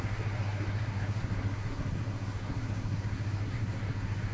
garage sounds, Chickerell, Dorset, UK
1 May 2014